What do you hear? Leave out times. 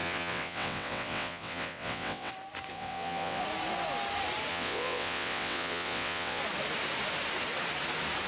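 Fireworks-castle spark wheels and fountains burning.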